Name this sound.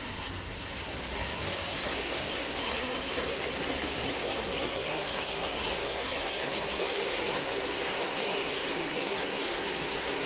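freight train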